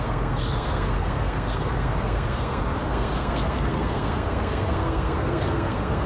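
Outdoor ambience: a steady low rumble with birds chirping now and then.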